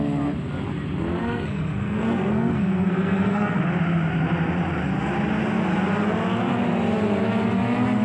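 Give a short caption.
Several folkrace cars racing together, their engines revving up and down through the gears with many engine notes overlapping, over a steady low drone.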